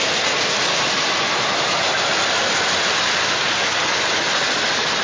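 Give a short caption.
Cars of a manifest freight train rolling past at speed: a steady rumble of steel wheels on rail, with clickety-clack over the rail joints. A faint high-pitched wheel squeal comes and goes.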